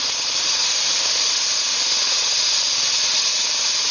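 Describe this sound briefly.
Airbus H135 trauma helicopter running on the ground.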